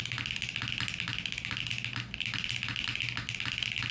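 Fast typing on a custom mechanical keyboard: a HIBI June silicone tray-mount case with an FR4 plate, lubed CK x Haimu Pastel Peach switches and CYL Sloth keycaps. The keystrokes come in a dense, even run, with a brief pause about two seconds in.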